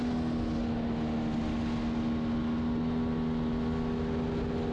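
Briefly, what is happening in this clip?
Outboard motor running steadily on a moving inflatable boat. Its note shifts slightly in pitch a few times, over the rush of fast river water and wind.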